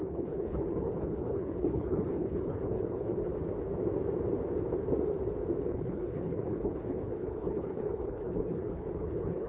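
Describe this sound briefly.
Hail and heavy rain falling steadily on parked cars and pavement: an even, dull noise with no single impact standing out.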